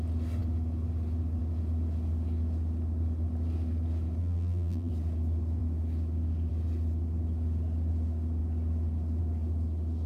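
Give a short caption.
A steady low hum, unchanging throughout, with a few faint clicks.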